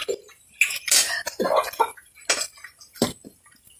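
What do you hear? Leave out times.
Dogs eating from metal bowls: scattered short clinks and knocks of the bowls, with a chicken clucking now and then.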